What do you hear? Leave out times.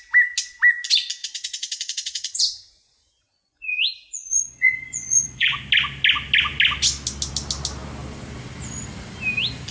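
Palm squirrel's high, bird-like chirping call: short upward-flicking chips and quick runs of about six sharp chips at a time, repeated several times.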